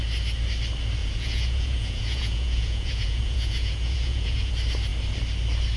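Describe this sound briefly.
Katydids calling in a night chorus: a steady high insect drone with groups of short, rhythmic chirping pulses above it, over a low steady hum.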